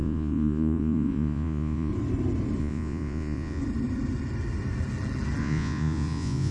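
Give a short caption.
Multirotor agricultural sprayer-fogger drone in flight, its motors and propellers droning steadily with a swelling low rumble.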